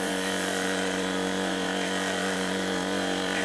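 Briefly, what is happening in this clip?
Air compressor running steadily to feed a spray gun spraying finish onto a wooden tabletop.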